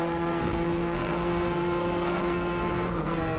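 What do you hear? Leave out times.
Derbi Senda DRD 50 cc two-stroke single-cylinder engine running hard through an open sport exhaust while riding. It holds a steady high note for stretches, with several sudden steps and dips in pitch.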